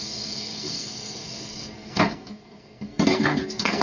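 An aerosol can spraying in a steady hiss that cuts off sharply about two seconds in. A metal clank follows, and then a pot being scrubbed with a brush in a metal sink, with metal clattering.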